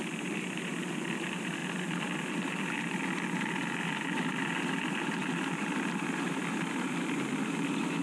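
Model steam locomotive, an OO gauge BR Standard Class 5, and its train of cattle wagons running past on the track: a steady mechanical hum and rattle of motor and wheels, growing a little louder as it nears.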